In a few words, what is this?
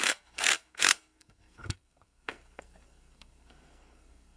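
ratchet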